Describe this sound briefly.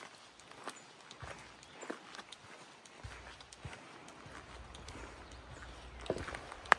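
Footsteps on a forest trail, irregular thuds and crunches on dirt and leaves.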